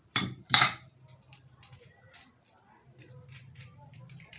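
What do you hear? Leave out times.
Small steel bearing puller clinking against a ceiling fan's ball bearing as it is handled and fitted, metal on metal.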